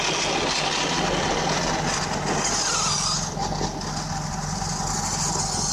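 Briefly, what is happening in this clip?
Radio-controlled truck driving on the dirt track.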